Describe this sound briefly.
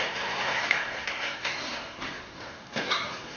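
Tape being handled at a convertible-top bow: a series of irregular rustling and scraping bursts as a strip is pulled from the roll and worked onto the metal frame.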